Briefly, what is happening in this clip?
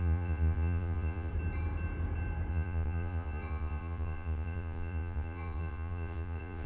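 Diesel locomotive engine running with a steady low rumble as a Montana Rail Link unit works the yard.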